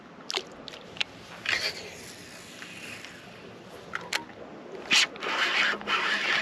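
Handling noise from a fishing rod and baitcasting reel: a few sharp clicks in the first half, then a longer, louder scraping rustle from about five seconds in.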